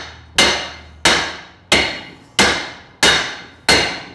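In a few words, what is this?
hammer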